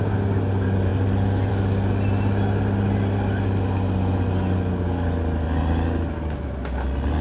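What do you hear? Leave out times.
Caterpillar D6R XL bulldozer's diesel engine running hard.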